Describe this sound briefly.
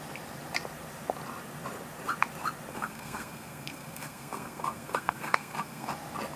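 Scattered clinks, taps and knocks of tools and containers being handled and set down on a steel work table, one with a short metallic ring.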